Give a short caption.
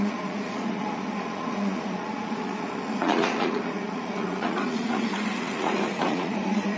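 Hydraulic rock breaker on a JCB JS215 tracked excavator hammering into rock as a rapid, continuous rattle.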